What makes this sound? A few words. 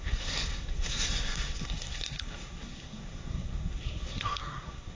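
wind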